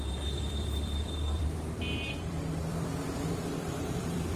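Street traffic: a motor vehicle's engine running steadily with a low hum, and a short high beep about two seconds in.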